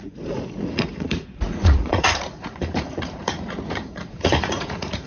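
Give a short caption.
Wooden toy train cars pushed by hand along wooden track, the wheels and couplings clicking and clattering irregularly.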